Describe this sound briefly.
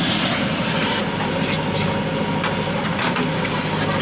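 Diesel engine of a JCB 3DX backhoe loader running steadily at work.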